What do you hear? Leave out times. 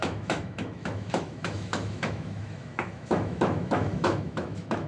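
Meat cleaver chopping through a carcass's backbone and ribs.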